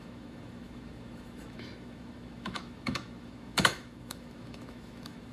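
A few scattered light clicks and taps, the loudest about three and a half seconds in, over a faint steady hum.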